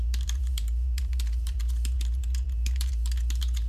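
Typing on a computer keyboard: a quick, irregular run of key clicks over a steady low electrical hum.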